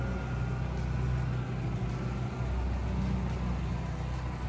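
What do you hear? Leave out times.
Wheel loader's diesel engine running as the machine drives.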